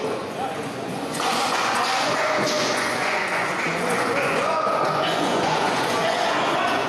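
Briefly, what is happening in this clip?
Table tennis ball clicking on paddles and the table in quick rallies, over steady chatter in a large, echoing hall.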